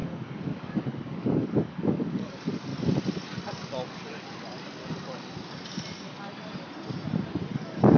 Chelsea, New York, NY, USA - Highline Walk
The High Line is a 1-mile (1.6 km) New York City linear park built on a 1.45-mile (2.33 km)section of the former elevated New York Central Railroad spur called the West Side Line, which runs along the lower west side of Manhattan; it has been redesigned and planted as an aerial greenway. The High Line Park currently runs from Gansevoort Street, three blocks below West 14th Street, in the Meatpacking District, up to 30th Street, through the neighborhood of Chelsea to the West Side Yard, near the Javits Convention Center.
I walked the extent of the Highline at different times of day, from South to North, recording the natural, human, and mechanical sounds that characterize this unique place.
7 September 2012, 15:00